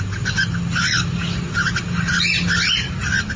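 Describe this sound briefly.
Cockatiels in breeding condition chirping and calling.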